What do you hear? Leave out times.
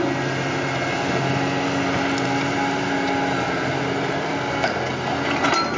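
Caterpillar 320D excavator's diesel engine and hydraulics running steadily as it digs and swings.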